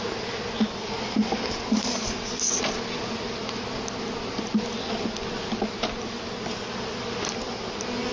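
Honey bees buzzing steadily around an open hive box, with a few light wooden knocks as frames are set into the box.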